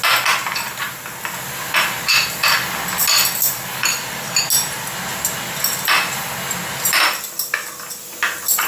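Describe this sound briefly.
Metal spoon clinking and scraping against a cut-glass bowl while stirring semolina and flour with a little water into a stiff dough, in irregular light taps.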